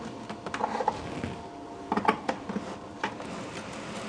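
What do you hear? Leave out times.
Light knocks and scrapes from the heat recovery ventilator's heat exchanger core being tugged loose and slid out along its rails, over a faint steady hum.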